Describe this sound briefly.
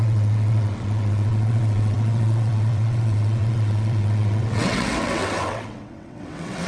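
Drag-strip vehicle engines revving hard, with pitch climbing and falling as they accelerate down the track.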